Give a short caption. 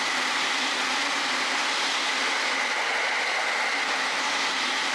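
A train passing close by.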